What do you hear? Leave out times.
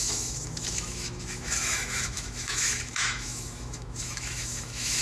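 Sheet of white paper being folded and creased by hand, its corners pressed in to the centre: papery rubbing and sliding against the desk as fingers smooth the folds.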